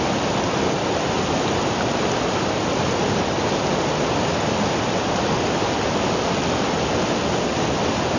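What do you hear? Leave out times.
Fast-flowing river water rushing steadily, a constant even noise with no breaks.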